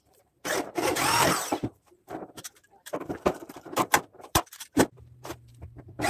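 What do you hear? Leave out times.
A cloth rag rubbing along the steel tubes of a gate frame in short scrubbing strokes, among scattered clicks and knocks of handling.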